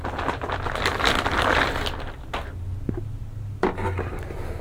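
Motherboard packaging being handled: a crinkling, rustling noise for about three seconds as the box is closed up, then quieter handling with a few light knocks as the board is set down on the box.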